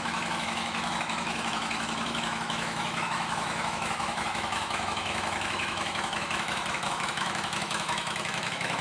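A 2005 Honda VTX 1300R's V-twin engine idling steadily through aftermarket exhaust pipes.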